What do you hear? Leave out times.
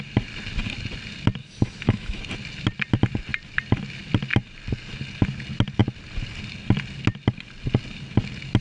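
Mountain bike ridden over a rough trail.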